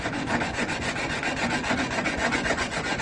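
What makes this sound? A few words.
sharpening stone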